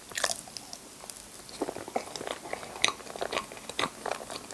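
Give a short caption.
Close-miked wet chewing and lip smacking of soft, cream-layered rainbow crepe cake, with many short clicks and an occasional fork cutting into the cake.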